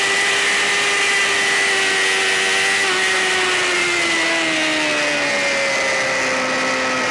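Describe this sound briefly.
Racing sportbike engine running at high revs, its pitch sagging and climbing again with the throttle.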